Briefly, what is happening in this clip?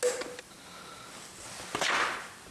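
Caulking gun being worked to squeeze PU glue from a cartridge onto wood end grain.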